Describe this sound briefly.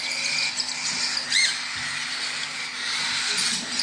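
Parrot chicks calling.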